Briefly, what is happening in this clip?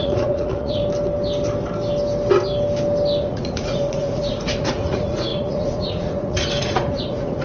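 Small birds chirping over and over in the background, with a steady hum throughout and a few sharp metal clinks of hand tools against the turbo and exhaust parts.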